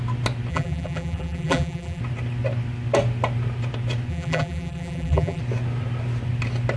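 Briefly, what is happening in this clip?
Scattered small clicks and taps of thin thermostat wires being handled at the screw terminals of a thermostat base, over a steady low hum.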